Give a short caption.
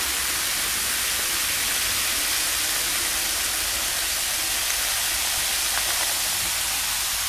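Steady, even hiss.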